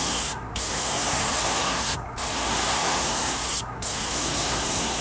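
Airbrush spraying black paint in hissing passes over a carved wooden lure, with short breaks between passes about every second and a half.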